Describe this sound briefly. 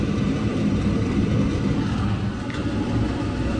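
Steady hum of a running kitchen appliance motor, with a few sharp clicks scattered through it.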